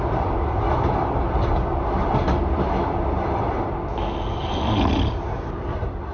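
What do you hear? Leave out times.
Trans-Siberian passenger train running along the track.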